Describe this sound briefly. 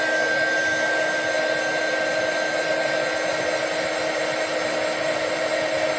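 Handheld craft heat gun running steadily, blowing hot air onto an inked paper tag: an even rush of air with a steady motor whine.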